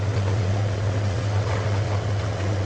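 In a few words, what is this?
demolition machinery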